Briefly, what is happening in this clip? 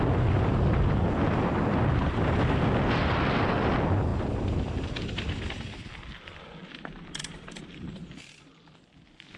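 Wind buffeting the microphone of a bike-mounted or rider-worn action camera on a fast mountain-bike descent, mixed with tyres rumbling over the dirt trail.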